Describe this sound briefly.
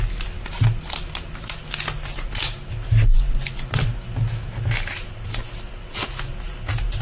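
Trading cards being handled at a table: scattered light clicks, taps and rustles of cards and card holders being moved, with no regular rhythm.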